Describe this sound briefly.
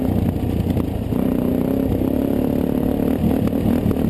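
Dirt bike engine running as the bike is ridden, its pitch rising and falling with the throttle.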